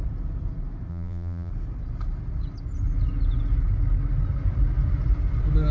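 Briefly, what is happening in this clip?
Car interior road noise.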